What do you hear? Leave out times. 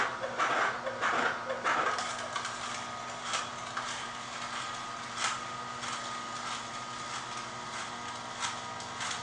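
Horizontal masticating juicer running with a steady motor hum while its auger crushes pepper grass stems, giving irregular crackles and snaps.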